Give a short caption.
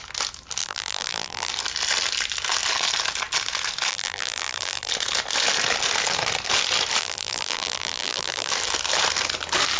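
Thin plastic packaging crinkling and rustling as it is handled and opened, a continuous run of small crackles.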